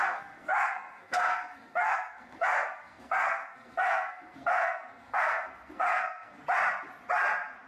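German shepherd barking rhythmically and without pause, about three barks every two seconds, as it pulls on the line toward the helper in the bite sleeve: steady barking in drive during protection bitework.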